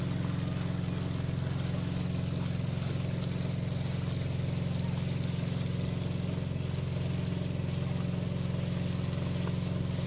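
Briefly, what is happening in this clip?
A small boat's engine running steadily under way, a constant low drone heard from on board.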